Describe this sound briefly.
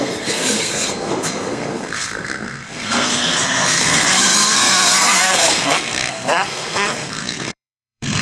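Motocross motorcycle engines revving on the track.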